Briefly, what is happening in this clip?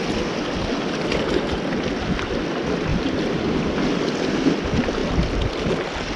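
Water lapping and washing, with wind buffeting the microphone in uneven gusts.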